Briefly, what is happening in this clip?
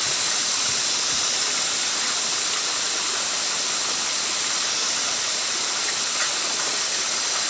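A steady hissing noise.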